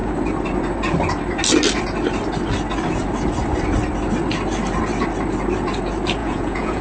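A crisp, water-filled panipuri shell crunched in a bite about one and a half seconds in, followed by faint, wet chewing.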